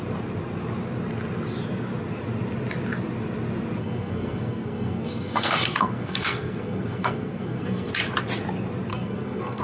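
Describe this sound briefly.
Wooden spoon stirring thick, wet waffle batter in a glass bowl, soft and squishy, over a steady low hum.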